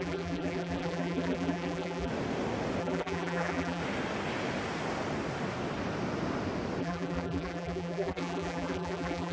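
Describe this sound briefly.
Ocean surf: a steady wash of breaking waves.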